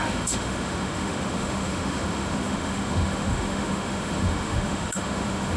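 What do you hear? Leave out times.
Steady low rumble of road and engine noise heard from inside a moving car's cabin.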